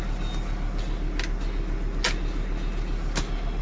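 VW T4's five-cylinder engine idling steadily, heard from inside the cab. Three light clicks, about a second apart, come as a smartphone is pushed into a dashboard holder.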